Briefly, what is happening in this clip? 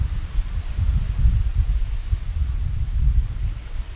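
Wind buffeting the microphone, a gusty low rumble that rises and falls throughout, over a faint wash of small waves on a pebbly lakeshore.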